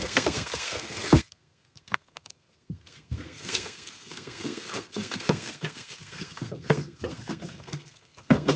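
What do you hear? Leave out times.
Plastic wrapping crinkling and rustling around a heavy hoverboard as it is handled and lifted out of its cardboard box.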